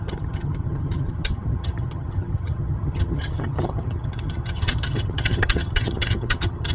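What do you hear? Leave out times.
Small metal washers and nuts clinking and ticking as they are handled and spun onto the mounting bolts by hand. The clicks come irregularly, many of them, over a low rumble.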